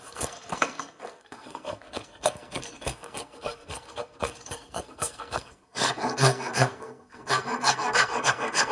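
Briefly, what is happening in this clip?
Hand rasp scraping back and forth along an osage orange bow stave in quick, rhythmic strokes.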